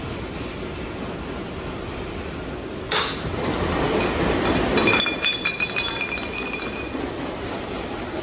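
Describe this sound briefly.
R142A subway train running along the track with a steady rumble.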